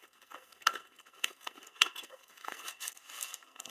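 A small cardboard box and its plastic wrapping being handled and opened during an unboxing: irregular rustling and crinkling with a few sharper clicks, the loudest about one and two seconds in.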